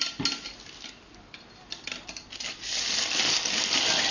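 Clear plastic bag crinkling and rustling as it is pulled off a metal light stand, loudest in the second half. A couple of light clicks sound just after the start.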